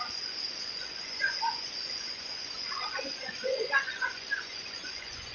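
Steady, high-pitched drone of an insect chorus, with scattered short calls over it, thickest around two and a half to four seconds in.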